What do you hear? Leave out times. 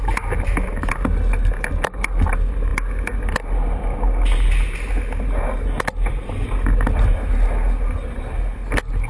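Riding noise picked up by a camera carried on a racing bicycle: a steady heavy rumble with frequent sharp rattles and knocks from the bike and camera mount as it is ridden fast over a smooth floor.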